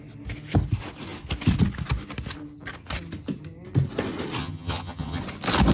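Clear plastic wrapping being pulled and crinkled by hand, with scattered knocks and scrapes against foam packing; the loudest rustle comes near the end.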